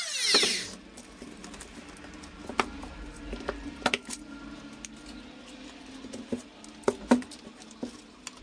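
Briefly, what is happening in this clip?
A small high-speed power tool motor running with a steady high whine.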